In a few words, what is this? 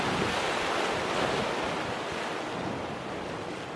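ocean waves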